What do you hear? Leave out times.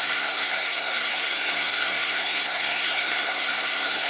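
Heat gun running steadily, an even rush of air with a high whine, blowing hot air over wet glue and acrylic paint to dry it into a crackle finish.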